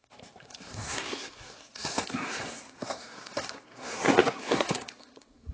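Handling noise: about four short bouts of rustling and scraping as a clear plastic storage tote packed with cardboard boxes is moved about.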